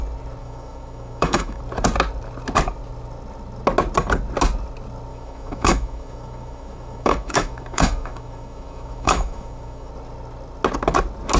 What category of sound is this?
Sound effects > Objects / House appliances